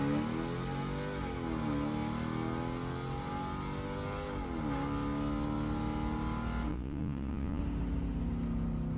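Mercedes CLK55 AMG's 5.4-litre V8 accelerating hard from a 20 mph roll, heard from inside the cabin. The engine note rises, drops sharply at upshifts about one and a half and four and a half seconds in, and levels off about six and a half seconds in.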